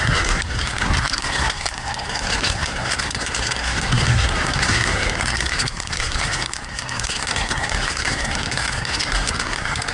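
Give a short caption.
Fully involved fire burning a travel trailer, wooden fence and brush: a steady, dense crackling and popping of burning wood and debris.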